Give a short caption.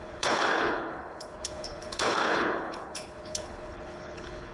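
Glock 17 9mm pistol firing on an indoor range, one-handed as a function check of the slide build.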